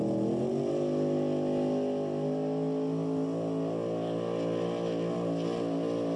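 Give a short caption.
Modified gas pickup truck's engine at full throttle pulling a weighted sled.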